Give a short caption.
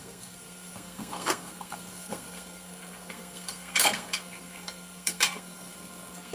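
Metal hand tools and parts clinking and knocking against each other and the metal lathe bed as they are picked up and set down: a few sharp clanks.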